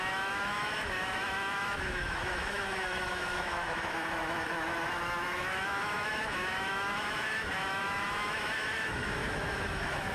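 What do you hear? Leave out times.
Two-stroke racing kart engine heard onboard, revving up along the straights and dropping off into the corners.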